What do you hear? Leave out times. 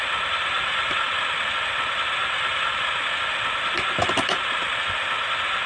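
Recorded DE10 diesel-hydraulic locomotive engine sound played by a model train's DCC sound decoder through a small 28 mm speaker, the engine note drifting slowly in pitch as the model runs.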